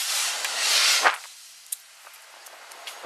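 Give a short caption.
Scraping and rubbing of a flat spreader working JB Weld epoxy putty over a plastic body panel.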